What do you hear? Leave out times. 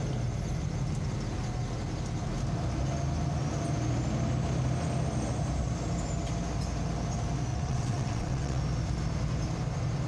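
Inside a MAZ-203 city bus on the move: steady diesel engine and road rumble with a thin, steady whine.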